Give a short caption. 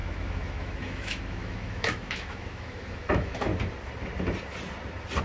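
Knocks and clicks of hands working on a plastic water tank as its black screw cap is fitted back on the filler opening, a handful of separate knocks spread through.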